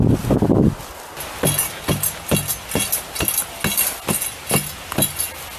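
Steel tamping bar ramming backfill soil around a newly planted wooden pole, sharp clinking strikes about two a second, starting a little over a second in. The first second holds a brief louder rumble.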